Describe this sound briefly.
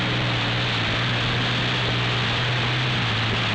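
Very loud, steady engine of a modified competition pulling tractor running at full power as it drags the weight sled down the track.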